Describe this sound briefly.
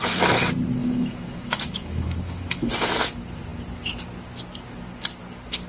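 Spaghetti noodles slurped in off a fork.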